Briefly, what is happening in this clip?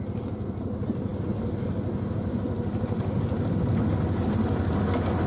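Miniature railroad train's locomotive engine running with a fast, even beat, growing louder as the train approaches and draws level.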